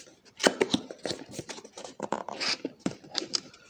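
Hands fumbling at a small cardboard box while struggling to open it: irregular scrapes, taps and rustles of cardboard.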